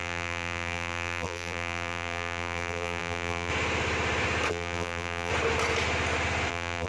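A small engine running steadily, with several sharp metallic clinks of hand tools on top.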